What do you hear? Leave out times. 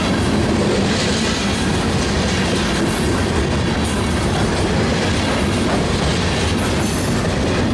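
Freight train of steel ore hopper cars rolling past close by: a steady rumble and clatter of wheels on the rails.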